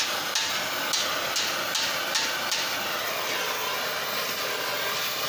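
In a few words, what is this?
hammer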